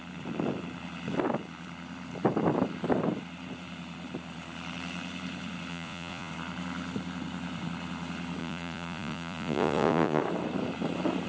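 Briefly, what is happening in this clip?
Oliver tractor engine running steadily while working a mounted corn picker through dry corn, growing louder as it comes closer.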